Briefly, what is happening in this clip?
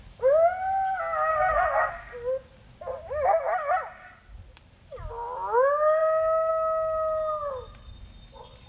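Coyote howls.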